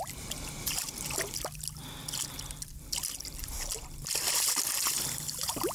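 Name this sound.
water splashing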